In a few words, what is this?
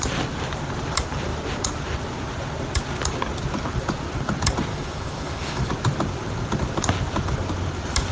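laptop keyboard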